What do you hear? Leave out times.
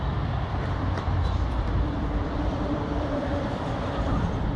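Steady rumble of running machinery.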